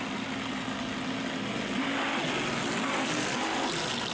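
Electric motor of a Neptune RC boat whining steadily as it runs across a pool, its pitch wavering in the second half. Two louder hissing rushes come about two and three seconds in.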